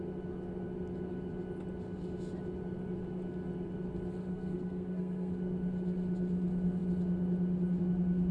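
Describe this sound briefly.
Steady low hum inside the cabin of a Boeing 737-800 taxiing on its idling CFM56 jet engines.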